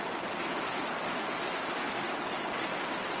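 Ground fountain firework (gerb) spraying a tall column of sparks, giving a steady, dense hiss with a fine crackle and no separate bangs.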